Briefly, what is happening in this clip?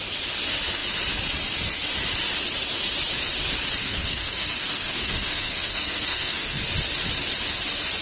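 Air-turbine high-speed dental handpiece running with water spray: a steady high whine over hiss, dipping briefly in pitch now and then as the flat-end diamond bur cuts a shoulder finish line on a typodont incisor.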